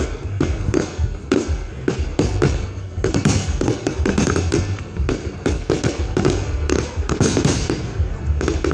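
Fireworks display going off: a rapid, irregular series of bangs and crackles from bursting aerial shells, thickest about three seconds in and again near the end.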